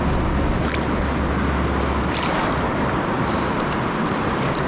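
Steady rush of flowing stream water, with two brief sharp sounds about a second and about two and a half seconds in.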